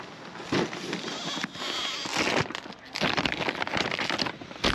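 Crackling, rustling handling noise with a few sharp knocks, as a camera is carried and swung about.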